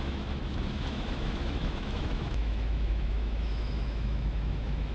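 Car driving through heavy rain, heard from inside the cabin: steady rain noise over a deep road and engine rumble. The low rumble gets stronger about two and a half seconds in.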